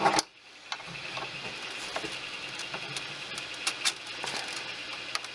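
Anet A8 3D printer's fans humming steadily while the print is paused for a filament change, with scattered light clicks and ticks as the filament is handled. The sound drops out briefly about half a second in.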